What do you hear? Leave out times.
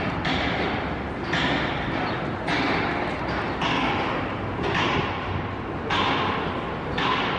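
Steady footsteps on a city sidewalk.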